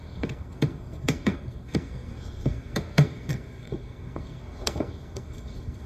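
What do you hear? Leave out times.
Rubber cowl weatherstrip being pulled by hand off the plastic cowl panel of a Mazda CX-9, clicking and snapping in an uneven run as it comes free.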